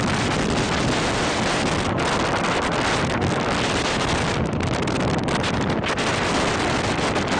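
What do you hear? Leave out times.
Wind buffeting the microphone: a loud, steady rushing roar that drowns out everything else, dipping briefly a few times.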